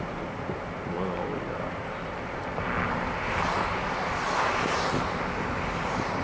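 Steady road and engine noise of a car driving along a city street, heard from inside the car, growing louder for a couple of seconds about halfway through.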